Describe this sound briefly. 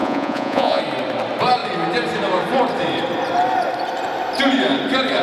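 Live basketball game sound: a ball bouncing on a hardwood court, with many voices calling out across the hall.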